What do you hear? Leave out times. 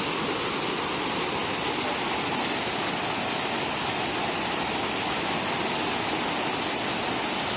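River water rushing under a bridge: a steady, even sound of fast-flowing water that does not change.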